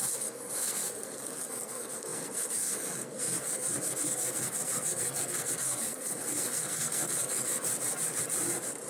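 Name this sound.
scrubbing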